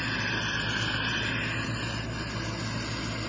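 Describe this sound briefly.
Butane torch lighter's jet flame hissing steadily while it lights apple wood chips in a cocktail smoker.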